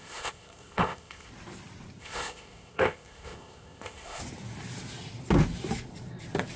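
Boxes and packed items being handled and set down during unboxing: sharp knocks about a second in, three seconds in and five and a half seconds in, with a fainter one after, and rustling in between.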